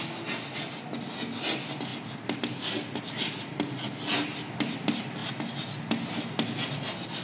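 Chalk writing on a chalkboard: a quick, irregular run of short scratches and taps as a word is written out stroke by stroke.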